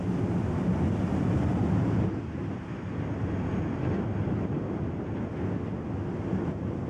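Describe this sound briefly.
Ship's wake churning and rushing astern under way, mixed with wind buffeting the microphone.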